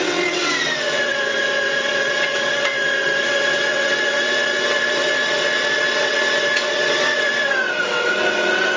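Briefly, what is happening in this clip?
Panasonic electric meat grinder running with a steady motor whine.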